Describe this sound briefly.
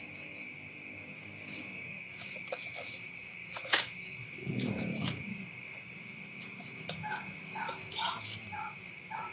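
Crickets chirring steadily in a high continuous trill.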